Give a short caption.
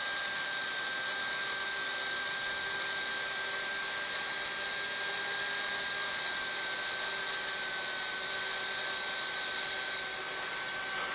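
Small belt-driven electric animal feed crusher running with a steady high-pitched whine that sinks slowly in pitch while corn kernels are fed into its hopper.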